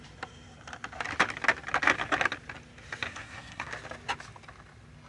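Hot Wheels blister packs, plastic bubbles on cardboard cards, clicking and crackling as they are flipped through and pushed along their pegboard hooks: irregular light clicks, busiest about a second or two in. A faint steady hum runs underneath.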